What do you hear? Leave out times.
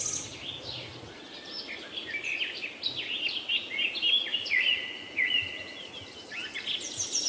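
A dense chorus of birds chirping and singing.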